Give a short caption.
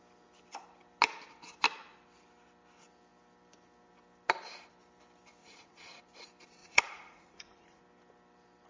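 Wooden game pieces being handled and set onto the dowel pegs of a wooden board: four sharp wooden clacks, with lighter taps and rubbing between them.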